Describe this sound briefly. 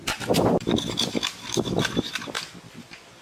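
A blade chopping at the base of a standing bamboo pole.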